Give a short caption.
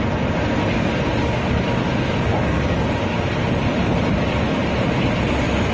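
Steady drone of a bus's engine and tyres heard from inside the cabin while it runs at highway speed.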